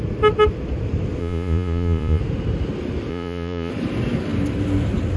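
Two short car horn toots, the signal to start the pull, then a Jeep Wrangler's engine running steadily as it takes up the recovery rope to drag a stuck pickup out of sand. Wind rumbles on the microphone throughout.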